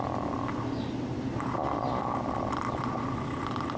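A man's drawn-out, strained, high-pitched vocal sound held on one pitch. It fades about half a second in and rises again after about a second and a half, with a few small clicks near the end.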